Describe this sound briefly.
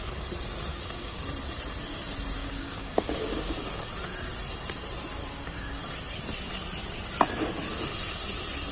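Pieces of kuche (swamp eel) sizzling steadily in hot mustard oil in a clay pot, with a few light clicks as a wooden spatula lifts them out.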